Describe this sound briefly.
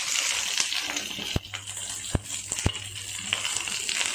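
Green chillies sizzling in hot oil in a nonstick pan, with a steady hiss that rises and falls.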